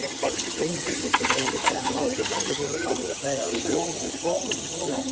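Live-steam model Ivatt 2-6-2 tank locomotive hissing steadily with escaping steam, with a few light clicks about a second in.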